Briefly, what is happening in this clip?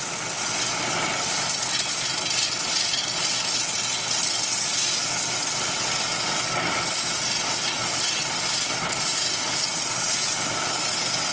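Wood lathe spinning a wooden blank while a hand-held turning chisel shaves it.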